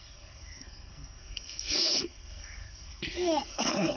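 A person's voice: a short, sharp breathy burst about two seconds in, then brief vocal sounds that glide up and down near the end, over a quiet background.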